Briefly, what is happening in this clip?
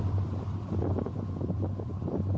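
A steady low rumble with wind buffeting the microphone and many irregular small knocks and rattles.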